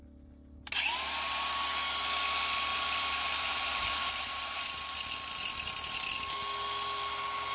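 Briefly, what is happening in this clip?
Angle grinder with a thin cutoff wheel cutting stainless steel tubing.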